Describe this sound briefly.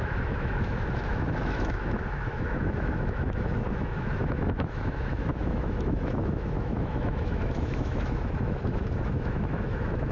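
Steady wind noise on a bicycle-mounted camera's microphone while riding at about 25 mph.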